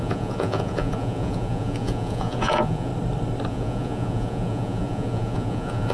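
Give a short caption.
Small sharp clicks and taps of a screwdriver and loose screws against the laptop's bottom cover as the Phillips screws are backed out.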